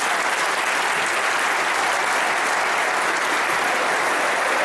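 Large indoor crowd applauding steadily: dense, sustained clapping from a seated audience and people on stage.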